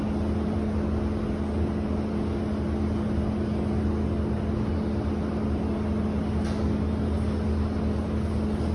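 A steady mechanical hum, holding one pitch, over a low rumble and a faint even hiss. There is one faint tick about six and a half seconds in.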